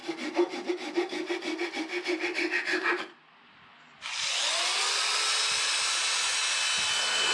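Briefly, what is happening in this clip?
Hand saw cutting through the green wild cherry tenon of a goblet in rapid, even strokes. After a short pause, an electric drill starts up and runs steadily with a sanding disc pressed against the wood.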